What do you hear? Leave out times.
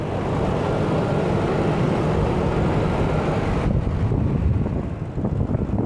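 Ford 5.4-litre V8 idling steadily, heard up close with the hood open.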